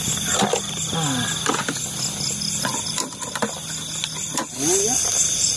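Night field insects, crickets among them, chirping in a steady high pulsing trill, with scattered sharp clicks and rustles close by.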